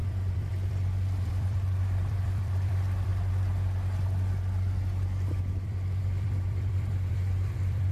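Inboard engine of a hired canal cruiser running steadily under way, a constant low drone.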